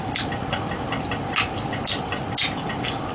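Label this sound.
eating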